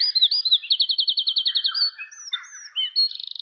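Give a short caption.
A wren singing: long, loud songs of rapid trills and twitters run together. There are three long bouts.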